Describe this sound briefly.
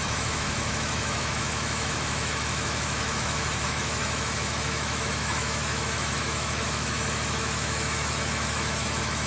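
Scrap car baler's hydraulic power unit running steadily, a constant machine drone with a low hum.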